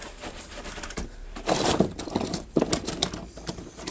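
Rummaging in a soft fabric tool bag full of hand tools: irregular rustling of the bag's fabric with a few light knocks and clicks of tools being moved.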